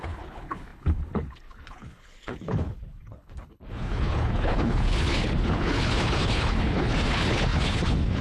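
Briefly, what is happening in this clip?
A few quiet knocks.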